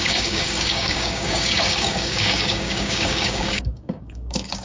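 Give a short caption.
Tap water running into a stainless steel bowl as Korean mint leaves are swished and rinsed in it, stopping and starting a few times.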